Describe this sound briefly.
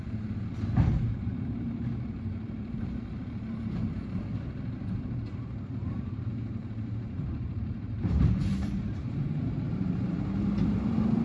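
Garbage truck's diesel engine running steadily down the street, with several short sharp hisses and knocks that fit air brakes and bin handling.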